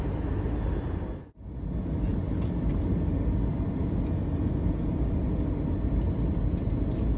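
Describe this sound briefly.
Jet airliner cabin noise heard from a window seat on final approach: a steady rumble of engines and airflow.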